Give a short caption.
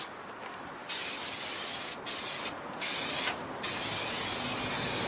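Aerosol spray adhesive hissing in many short bursts with brief breaks between them.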